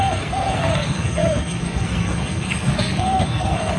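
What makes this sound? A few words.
dove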